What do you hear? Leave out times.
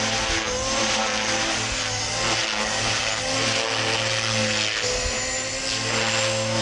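GAUI X3 electric RC helicopter with a Scorpion/GAUI GM-302S motor, flying 3D at medium headspeed. There is a steady whine that wavers slightly in pitch. The rotor blades whoosh in repeated surges as it manoeuvres.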